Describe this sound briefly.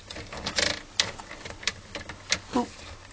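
Card stock being turned and slid about on a paper trimmer: light clicks and taps.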